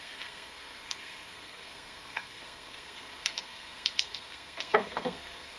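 Locking pliers being unclamped from a rubber fuel line and handled at the tractor engine: scattered light clicks and metal clinks, with the loudest cluster about four and a half seconds in.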